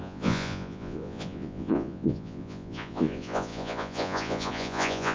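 Light clatter of dishes and utensils handled on a kitchen counter: two sharper knocks with a short ring about two seconds in, then scattered lighter clicks.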